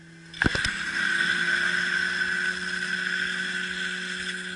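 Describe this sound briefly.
Fire pump engine running steadily.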